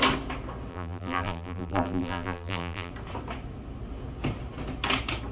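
Scattered light knocks, clicks and rustling of a power cord being handled and plugged into an extension cord, about half a dozen separate knocks spread through the stretch.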